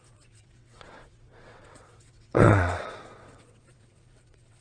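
A person's short sigh, starting suddenly about two and a half seconds in and falling in pitch as it fades. Underneath are the faint rustle and ticks of baseball cards being thumbed through by hand, and a steady low hum.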